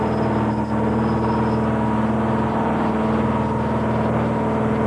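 Boat's engine running steadily under way, a constant pitched hum with no change in speed.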